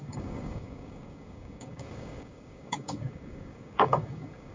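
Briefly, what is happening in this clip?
Four sharp double clicks over faint room tone.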